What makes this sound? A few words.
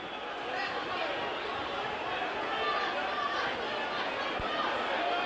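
crowd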